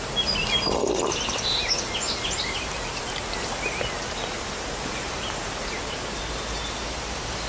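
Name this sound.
ambience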